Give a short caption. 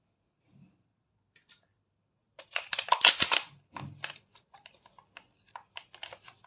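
Shotgun shells being pushed one after another into the magazine tube through the loading port.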